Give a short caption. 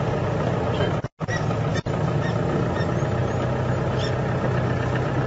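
Open safari game-drive vehicle's engine running steadily as it drives off-road through long grass, a low even hum. The audio drops out briefly a few times.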